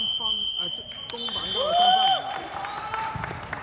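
A referee's whistle blown in one long steady blast that cuts off sharply about two and a half seconds in, over players' voices in the gym.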